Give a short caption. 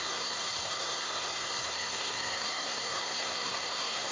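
Metabo brushless SDS Max rotary hammer drilling a concrete block with a Diteq C34 dry core bit, with the Metabo ASR dust extractor vacuum switching on with the trigger and running alongside through the dust shroud.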